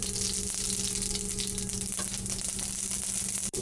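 Mustard seeds sizzling in hot sesame oil in a cast-iron skillet: a steady hiss full of fine, rapid crackles.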